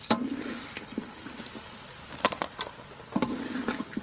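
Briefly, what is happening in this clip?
Metal spatula and ladle scraping and clinking against a steel wok and a steel serving tray as fried chicken and green banana are scooped out, with scattered sharp clinks over a steady hiss.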